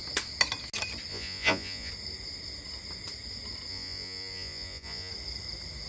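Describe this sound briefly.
Steady, high-pitched chirring of crickets, with a few sharp clicks of a spoon against a plate.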